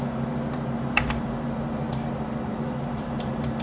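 A handful of scattered clicks from a computer mouse and keyboard, the loudest about a second in, over a steady low hum.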